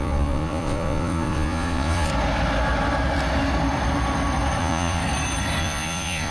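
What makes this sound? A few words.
freight train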